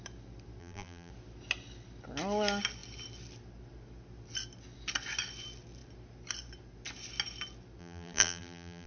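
Metal spoon clinking and scraping against a glass bowl and a tall drinking glass while yogurt and granola are spooned in, with scattered sharp clinks, the loudest near the end, and short scraping rustles. A brief rising hum of a voice about two seconds in, over a steady low hum.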